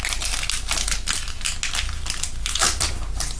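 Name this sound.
foil wrapper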